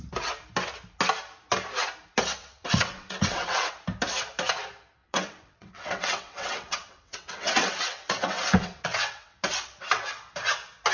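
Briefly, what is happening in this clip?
A flat spatula scraping pan juices and roasted vegetables off a metal baking tray into a pot: a quick series of short scraping strokes and knocks against the tray and pot.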